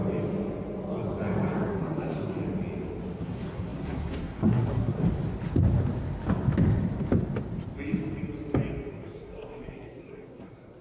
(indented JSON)
{
  "title": "Sankt Sebastian, Ackerstraße, Wedding, Berlin, Deutschland - St. Sebastian, Ackerstraße, Berlin - Croatian mass",
  "date": "2006-01-10 17:04:00",
  "description": "St. Sebastian, Ackerstraße, Berlin - Croatian mass. Priest and believers. [I used an MD recorder with binaural microphones Soundman OKM II AVPOP A3]",
  "latitude": "52.54",
  "longitude": "13.38",
  "altitude": "40",
  "timezone": "Europe/Berlin"
}